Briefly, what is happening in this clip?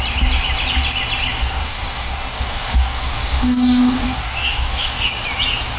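Spring woodland birdsong, with many small birds chirping throughout and a wild turkey gobbler's sounds among them. A few low thumps of the camera being handled.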